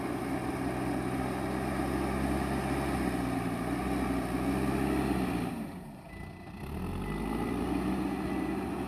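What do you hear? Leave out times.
Mahindra SX90 backhoe loader's diesel engine working under load as the front bucket pushes soil. Its note rises and falls repeatedly as the operator revs and eases off. At times a reversing alarm beeps over it.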